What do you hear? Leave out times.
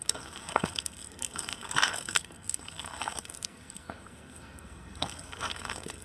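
Bare hand squeezing and mashing sliced ripe bananas in a steel bowl: irregular soft squishing and crackling of the fruit pulp.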